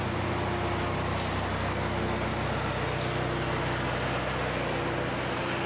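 City street traffic, with a motor vehicle's engine running steadily close by as a low, even hum.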